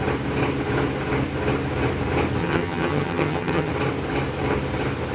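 Graphite pencil shading on paper: quick, faint scratchy strokes repeating about four times a second, over a low steady hum.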